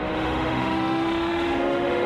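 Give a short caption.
Honda CB350-based engine of a vintage Drixton 350 road-racing motorcycle, heard on board at racing speed and high revs.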